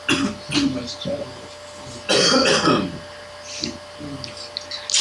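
Scattered, faint voices in a classroom, in short bursts, with one louder burst a little past two seconds in.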